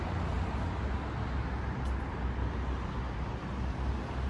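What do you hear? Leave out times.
City street traffic: a steady low rumble of car engines and tyres on the road, without a single vehicle standing out.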